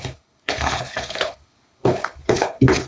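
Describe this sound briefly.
A hand mixing and squeezing soft, sticky cookie dough in a bowl: wet squelching and slapping in a series of short bursts.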